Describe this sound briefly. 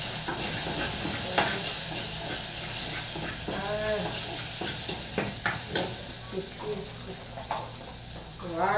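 Garlic frying in hot oil with a steady sizzle, while a spoon stirs it, clicking and scraping against the pan.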